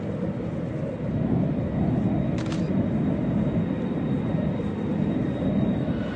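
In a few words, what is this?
jet engine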